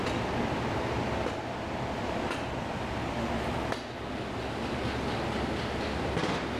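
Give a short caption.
Steady mechanical running noise with a low hum, broken by a few sharp clicks.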